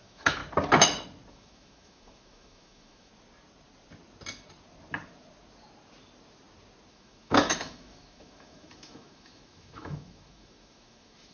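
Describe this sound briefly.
Scattered metal clanks and knocks from the bandsaw's steel blade-guide bearing assembly being handled in a cast-iron bench vise, along with the vise handle being turned.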